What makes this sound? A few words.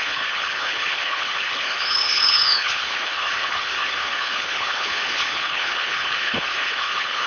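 room tone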